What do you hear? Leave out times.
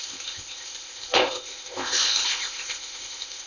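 Egg-and-flour batter frying in a non-stick pan: a steady sizzle, with a few sharp taps of a metal spatula against the pan.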